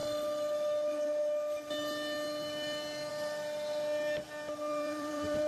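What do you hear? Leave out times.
CNC router spindle running at speed with a router bit cutting a profile into a wooden board: a steady high whine with a hiss of cutting on top.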